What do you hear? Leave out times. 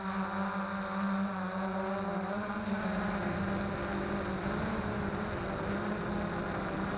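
Freex Skyview quadcopter's electric motors and propellers running in flight, heard from its own onboard camera: a steady hum with a whine above it that wavers up and down in pitch as the motors change speed.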